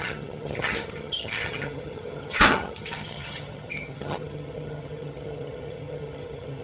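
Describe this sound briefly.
Steady running hum of an M7 commuter railcar heard from inside its small restroom, with scattered clicks and knocks throughout.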